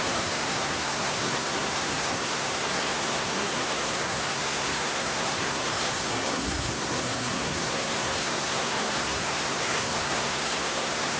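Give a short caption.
CNC laser cutting machine cutting holes in sheet steel: a loud, steady hiss of the gas jet and cut.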